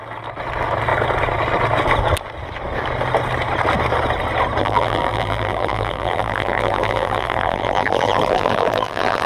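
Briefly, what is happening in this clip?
Radio-controlled short-course truck driving on gravel: a dense crunching of tyres over loose stones over a steady low hum.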